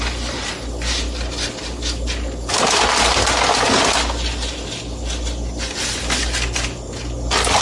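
Plastic bag of shredded mozzarella crinkling and rustling as cheese is shaken out onto a flatbread, loudest about three seconds in and again near the end, over a low steady hum.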